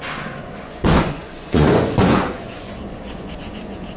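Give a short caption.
Three loud knocks with scraping.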